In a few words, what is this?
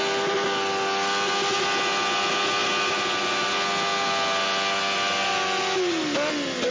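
motorcycle engine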